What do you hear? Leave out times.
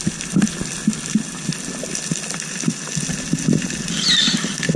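Underwater sound heard through a camera housing.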